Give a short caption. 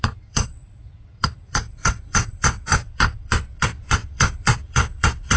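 Small hammer tapping a punch on the copper shank of a barometer needle's hub, flaring it to tighten the needle.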